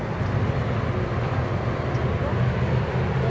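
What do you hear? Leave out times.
Steady, unbroken hum of distant city traffic, a constant low rumble with a hiss over it and no distinct single event.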